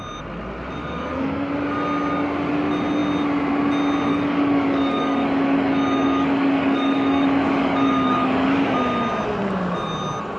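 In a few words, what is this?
motor grader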